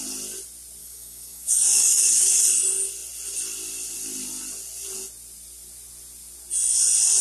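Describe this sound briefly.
Wire wheel spinning.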